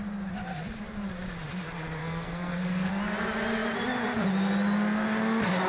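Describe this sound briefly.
Rally cars at full speed on a tarmac stage, one after another, among them a Porsche 911 GT3's flat-six. The engine pitch climbs and drops again and again with gear changes and lifts off the throttle, and the sound changes abruptly several times as one car gives way to the next.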